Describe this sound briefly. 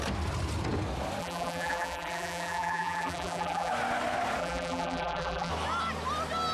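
Pickup truck engine running hard with tyres skidding and squealing, mixed with growling voices and scuffling.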